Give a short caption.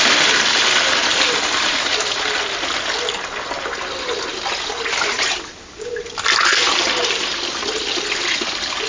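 Colostrum being poured from a plastic jug through a funnel into plastic 2-litre milk bottles.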